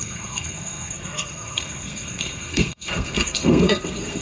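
Eating sounds: a mouthful of fettuccine carbonara being chewed, with a sharp click nearly three seconds in and light clinks of a fork against a ceramic plate.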